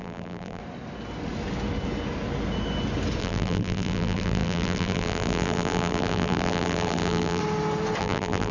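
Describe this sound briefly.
Diesel engines of asphalt paving machinery (road paver, feeder and rollers) running steadily under load.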